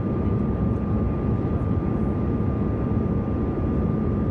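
Passenger jet cabin noise during descent: the steady, even rush of jet engines and airflow heard from inside the cabin, with a thin steady high tone running through it.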